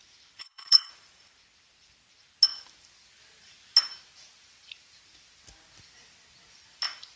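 Drinking glass clinking as pieces of strawberry and kiwi are dropped into it and the glass is handled: about five sharp, brief clinks with a short ring, a second or more apart, the loudest three in the first half.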